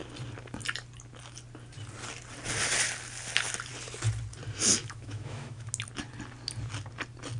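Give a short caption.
Close-miked eating: biting into and chewing crispy fried food, with crunches and mouth sounds coming irregularly and a few louder bites. A steady low hum runs underneath.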